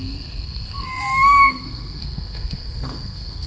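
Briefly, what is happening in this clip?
Young macaque calling.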